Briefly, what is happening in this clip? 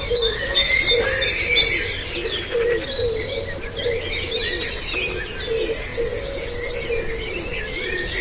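Several birds chirping and singing at once.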